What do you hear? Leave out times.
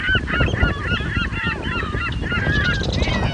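A flock of birds calling over and over in a harbour.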